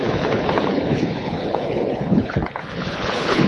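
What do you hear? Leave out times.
Steady wind rushing over the microphone, mixed with choppy surf washing below.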